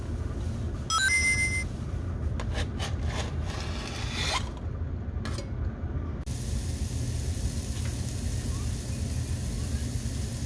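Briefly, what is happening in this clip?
Diced onion sizzling gently in oil in a nonstick frying pan while a silicone spatula stirs and scrapes it, over a steady low hum.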